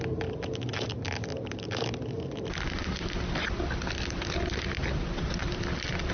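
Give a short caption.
Hands playing with slime.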